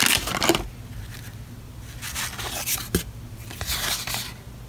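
Paper crinkling as a freshly opened wax pack of baseball cards is handled, loudest in the first second. Then the cardboard cards are slid apart and flipped by hand: two soft swishes and a small click.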